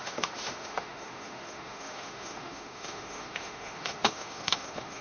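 A steady, high-pitched insect trill, with a few sharp knocks, the loudest just after the start and about four seconds in.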